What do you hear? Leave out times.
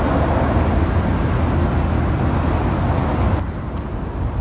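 Road traffic noise.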